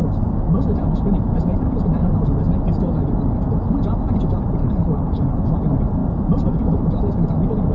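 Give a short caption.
Steady road and engine noise of a car cruising at highway speed, heard inside the cabin as an even low rumble.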